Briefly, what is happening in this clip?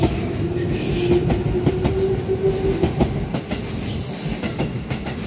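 JR 221 series electric train running past the platform, its wheels clicking over rail joints throughout.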